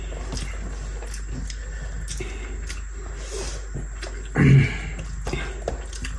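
Close-up eating sounds of rice and curry eaten by hand: wet mouth and lip smacks, chewing, and the soft squish of fingers mixing rice, with many small clicks. A short vocal sound, a hum or brief utterance, about four and a half seconds in.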